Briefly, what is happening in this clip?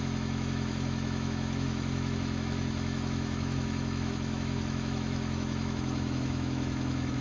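Ferrari F430's 4.3-litre V8 idling steadily after a cold start.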